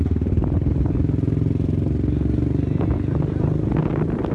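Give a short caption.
Motorcycle engine running while ridden.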